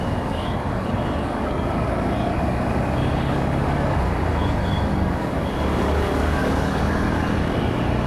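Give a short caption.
Dense city road traffic heard from a moving bike: a steady rumble of engines and tyres.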